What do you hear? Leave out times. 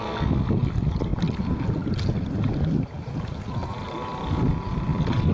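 Water sloshing and rushing past the hull of a radio-controlled model tugboat, heard from a camera mounted on the boat just above the waterline. Wind buffets the microphone in uneven surges.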